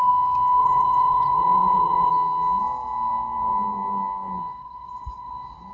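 A steady high-pitched tone with overtones, held at one pitch, with faint voices beneath it.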